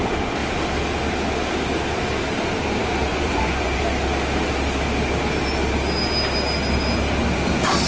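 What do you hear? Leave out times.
Inside a 2012 NABI 40-SFW transit bus on the move, heard from the rear seats: its rear-mounted Cummins ISL9 diesel running under steady cabin and road noise, with a thin steady whine.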